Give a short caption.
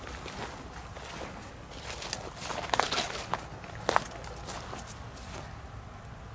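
Footsteps through long grass and undergrowth.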